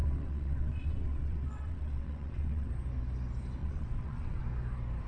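Vehicle and road traffic noise while driving: a steady low rumble that drops away suddenly near the end.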